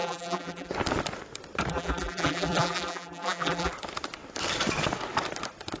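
Irregular crunching and crinkling of footsteps in fresh snow and snow-laden brush, with rustling close to the microphone.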